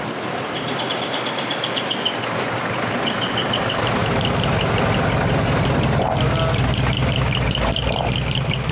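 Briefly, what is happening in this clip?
Heavy diesel trucks driving slowly past.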